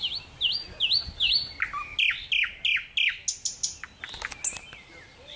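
Nightingale singing one phrase. It starts with four short hooked notes at about three a second, goes on to four louder notes sweeping down in pitch, and ends in a quick run of sharp clicking notes about three and a half seconds in.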